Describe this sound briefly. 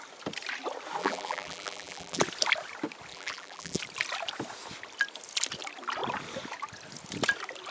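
Water splashing and slapping against the hull of a canoe as it is paddled across choppy water, in short irregular splashes.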